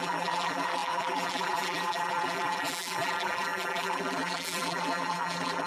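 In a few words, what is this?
fire engine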